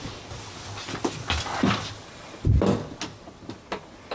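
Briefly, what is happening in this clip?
A broom handle knocking against and snapping into a plastic clip-style wall holder: a series of clicks and knocks.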